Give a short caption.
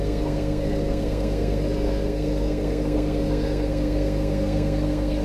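Aquarium equipment running with a steady electric hum, with water trickling and bubbling over it.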